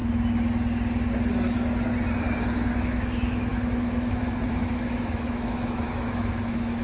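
A steady, low mechanical hum that holds one pitch throughout, over an even low rumble.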